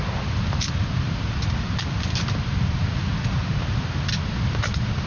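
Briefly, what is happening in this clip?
Kindling catching in a bushcraft log stove, crackling in scattered sharp snaps over a steady low rumble.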